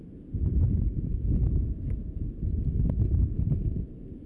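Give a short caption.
Strong wind buffeting the microphone.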